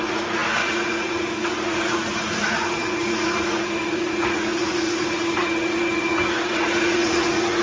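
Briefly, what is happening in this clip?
Ridgid 16-gallon wet/dry shop vacuum running with a steady whine and rush of air, the hose picking up bits of debris off the garage floor in scattered short rattles.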